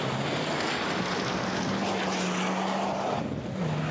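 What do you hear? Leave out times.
Rally car driven flat out past on a gravel special stage: engine note climbing and dropping back with each gear change over the noise of tyres on loose gravel, loudest as the car goes by and falling away as it leaves.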